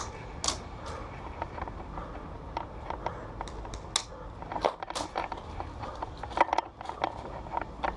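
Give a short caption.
Airsoft guns firing: irregular runs of sharp clicks and snaps, some in quick strings, others single.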